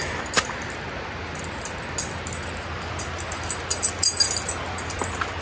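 Light metallic jingling and scattered clicks, thickest about four seconds in, over a steady low outdoor rumble.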